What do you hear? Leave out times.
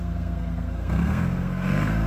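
John Deere 240 skid steer's three-cylinder diesel engine running steadily.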